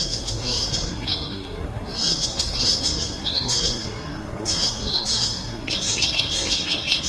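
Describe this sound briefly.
Small songbirds chirping.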